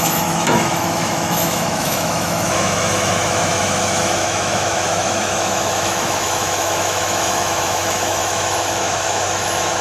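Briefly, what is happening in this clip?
Komatsu PC400 crawler excavator's diesel engine running steadily as the machine crawls up onto a lowboy trailer.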